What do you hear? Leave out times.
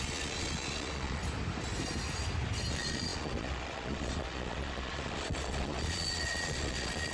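Freight cars (tank cars, covered hoppers and boxcars) rolling past: a steady rumble of wheels on rail, with thin high wheel squeals coming and going.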